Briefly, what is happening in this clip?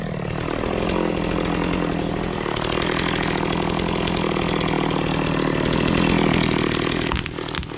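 Chainsaw felling a tree.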